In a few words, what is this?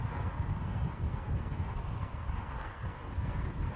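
wind noise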